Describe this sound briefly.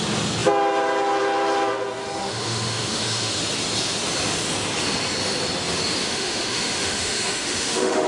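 A CSX ES44DC diesel locomotive sounding its multi-tone air horn in the grade-crossing pattern.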